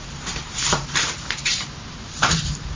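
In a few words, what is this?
paper card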